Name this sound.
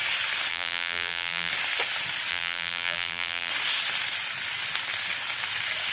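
frying fish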